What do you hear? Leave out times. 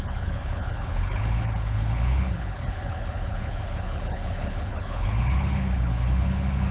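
Truck engine heard from inside the cab.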